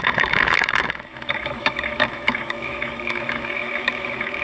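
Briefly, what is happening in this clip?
Riding noise of a bicycle in motion, picked up by a camera mounted on the bike.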